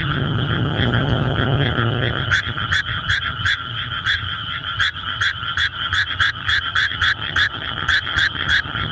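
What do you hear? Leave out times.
Dense breeding chorus of many frogs calling together in a flooded rice paddy: countless rapid, overlapping pulsed calls merging into one continuous high rattle.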